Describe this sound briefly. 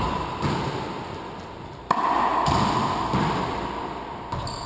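Racquetball doubles rally in an enclosed court: repeated knocks of the ball against the walls and floor, with short squeaks of sneakers on the hardwood, all echoing.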